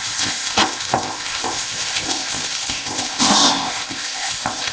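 Chopped onions and ginger-garlic paste sizzling in hot oil in a non-stick pan, stirred with a wooden spatula that taps and scrapes the pan, with one louder scrape about three and a half seconds in.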